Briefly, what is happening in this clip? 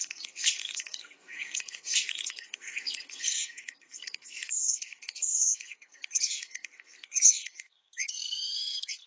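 Starlings calling: a dense, continuous run of rapid high chirps, clicks and whistled sweeping notes.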